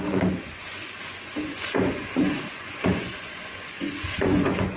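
Silicone spatula stirring and tossing noodles in a nonstick pan, a string of short scrapes and knocks every half second to a second, over a faint frying sizzle.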